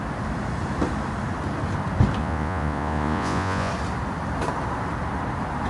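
Steady low rumble of urban outdoor background noise, like road traffic, with a few faint clicks and one sharp thump about two seconds in.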